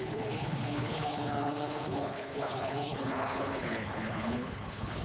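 Six-cylinder jalopy race cars racing, engines revving hard. The engine pitch falls from about two and a half to four seconds in as the cars lift off, then climbs again near the end.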